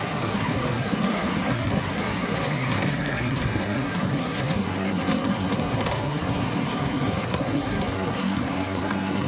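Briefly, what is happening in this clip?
Light propeller aircraft's engine heard from inside the cockpit on the landing approach.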